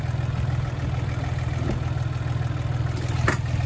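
Volvo Penta marine diesel idling steadily, heard from inside the yacht's cabin, with a sharp knock about three and a half seconds in.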